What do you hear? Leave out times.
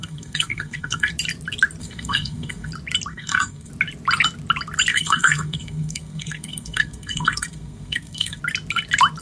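Water dripping into a ceramic bowl and saucer. A few scattered drops come first.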